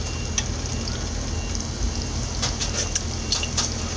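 A pot of chicken adobo simmering with a steady bubbling hiss, and a few light clinks of a metal ladle against the pot.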